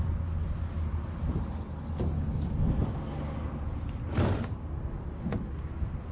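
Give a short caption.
A steady low rumble like an engine running nearby.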